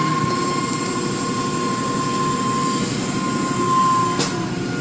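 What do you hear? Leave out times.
Automatic tunnel car wash machinery running, heard from inside the car.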